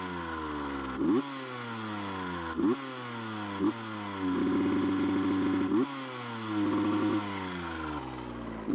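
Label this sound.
motorcycle engine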